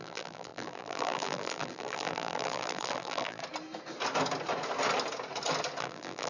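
Gretzky rod table hockey game in fast play: a busy, irregular clatter of the control rods being pushed and twisted, plastic players clacking against the puck and each other, and the puck knocking around the rink.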